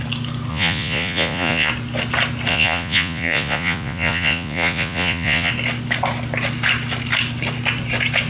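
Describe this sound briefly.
Close-miked eating of a buttery deshelled seafood boil: continuous chewing and wet mouth smacks.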